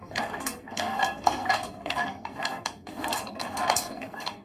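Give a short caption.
A wooden spatula stirring and scraping whole dried turmeric roots around a nonstick pan as they roast in a little oil, the hard roots clattering and knocking against the metal.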